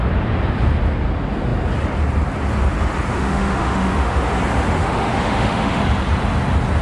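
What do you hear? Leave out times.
Road traffic on a wide multi-lane city road: a steady noise of cars driving past close by, swelling and fading as vehicles go by.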